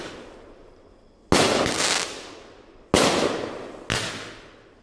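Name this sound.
firework cake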